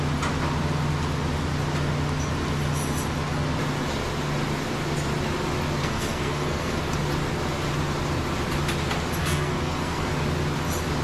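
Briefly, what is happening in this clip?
Dairy milking equipment running: a steady low mechanical hum from the pipeline milking system, with a few light clicks and clanks scattered through it.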